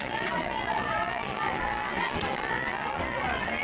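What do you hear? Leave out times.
Many overlapping voices of softball players and onlookers talking and calling out at once, with no single clear speaker.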